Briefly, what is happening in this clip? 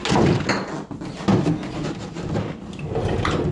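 Knocks and clicks from handling a plastic gallon milk jug on a kitchen counter.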